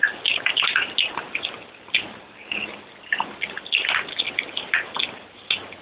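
Chihuahua chewing his diet kibble: faint, irregular clicks and crunches in short clusters.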